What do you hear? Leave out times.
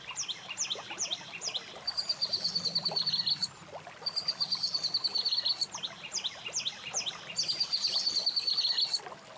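Birdsong from a bird video playing on a television.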